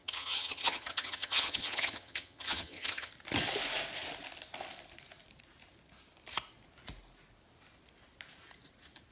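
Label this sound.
foil wrapper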